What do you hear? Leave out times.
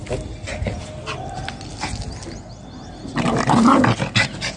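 Two small dogs play-fighting and growling at each other.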